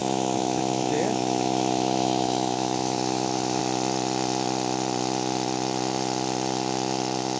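Pneumatic needle scaler running free in the air, its hardened steel needles hammering out and back rapidly in a loud, steady buzz that starts as the trigger is pressed.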